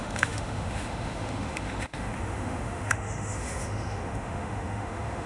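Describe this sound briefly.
A beaver gnawing on a sapling on its dam.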